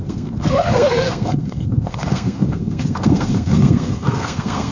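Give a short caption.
Strong wind buffeting the microphone.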